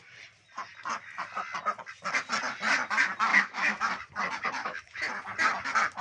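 Flock of domestic ducks quacking, many short calls overlapping several times a second.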